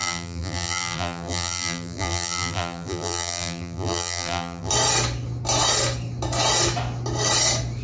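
Coarse 120-grit diamond plate, wetted with water, scraping along the steel edge of a cleaver in a guided knife sharpener. There are about ten steady strokes, a little over one a second, as the bevel is profiled at 18 degrees.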